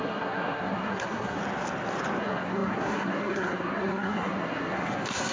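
A steady low hum, then a brief splash near the end as a large carp is let go back into the water.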